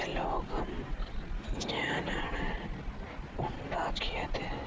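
A person whispering in short, breathy phrases.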